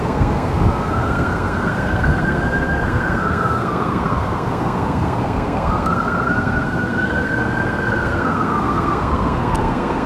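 Emergency vehicle siren in a slow wail, its pitch rising, holding and falling about every four seconds, over the steady noise of city traffic.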